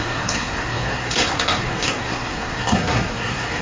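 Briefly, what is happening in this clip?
A person chewing pizza, with irregular wet mouth clicks and lip smacks.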